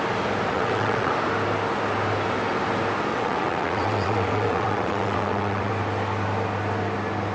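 Steady ambient background noise with a constant low mechanical hum, even throughout, with no distinct hoofbeats or other single sounds standing out.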